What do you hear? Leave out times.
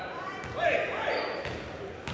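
Live basketball game sound in an echoing gym: the ball bouncing on the hardwood floor, sneakers squeaking, and players and coaches calling out.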